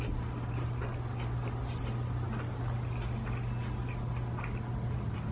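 A person chewing a mouthful of sushi roll up close: soft, scattered mouth clicks and smacks over a steady low hum.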